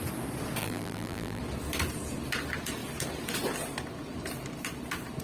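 Irregular light clicks and taps of small hard objects, a dozen or so, mostly in the second half, over a low steady background.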